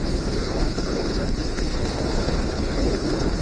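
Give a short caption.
Ultralight trike's pusher engine running steadily in flight, with wind rushing over the onboard microphone.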